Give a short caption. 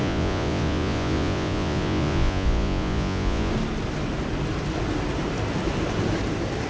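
Steady rushing noise of splashing water from the ride lagoon's churning water and fountain jets, even and unbroken, with a low rumble underneath.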